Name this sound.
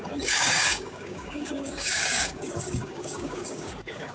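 screwdriver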